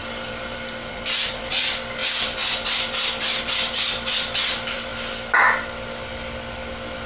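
Airbrush giving a rapid series of short hissing bursts of air, about a dozen at three or four a second, then a single sharp click.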